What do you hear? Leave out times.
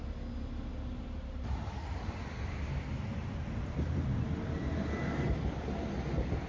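City road traffic: a steady rumble of cars and buses passing, with engine pitch rising as vehicles pull away a few times.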